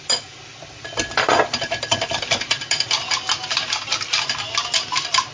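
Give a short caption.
Wire whisk beating raw egg in a glass bowl.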